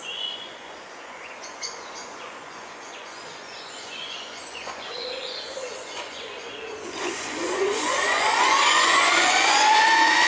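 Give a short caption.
Electric model helicopter (a Lark converted to electric, on a 4S battery pack) spooling up.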